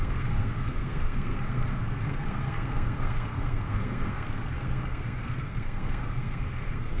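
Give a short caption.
Steady low rumble of a bicycle rolling along a smooth paved path, picked up by a camera mounted on the handlebars.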